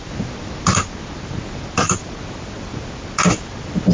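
Three faint, sharp computer clicks over near silence, about a second apart; the second is a quick pair.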